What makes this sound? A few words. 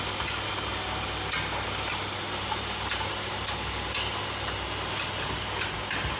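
cooking clinks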